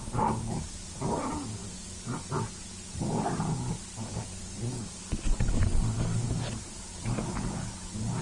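A dog and a cat play-fighting: a string of short, irregular growls and snarls, the loudest a little past halfway.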